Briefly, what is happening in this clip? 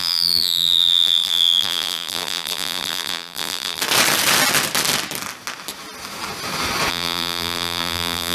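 Small ground firework fountains burning in a fuse-linked chain, hissing steadily as they spray sparks.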